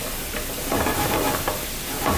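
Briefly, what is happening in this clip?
Stuffing vegetables sizzling steadily in a hot pan.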